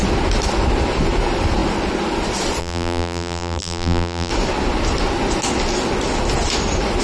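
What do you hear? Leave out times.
Sheet of paper being folded and creased by hand on a plastic tray, giving a few sharp crinkles and taps over a steady low background hum.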